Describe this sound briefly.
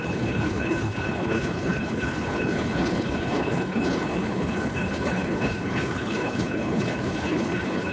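Freight train cars rolling past, with a steady rumble of steel wheels on the rails. Several thin high tones are held steadily above the rumble.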